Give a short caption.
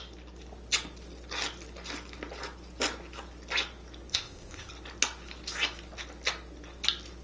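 Close-up wet mouth sounds of a person eating saucy chicken with her fingers.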